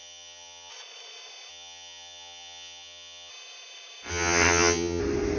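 AC TIG welding arc on aluminium giving a harsh electric buzz. It is faint for the first four seconds, comes in loud about four seconds in for half a second, then settles to a lower, steady buzz.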